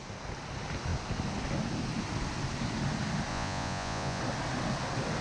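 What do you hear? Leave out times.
White water of a small waterfall rushing steadily over rocks, with some wind buffeting the microphone.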